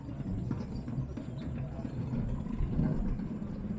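Tibetan Buddhist prayer wheels being turned by hand, a low, uneven rumble with faint ticks.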